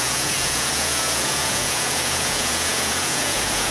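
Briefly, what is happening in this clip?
Motorboat engine running steadily at speed while towing an inflatable tube, with a constant low drone under a loud, even rush of wind and water.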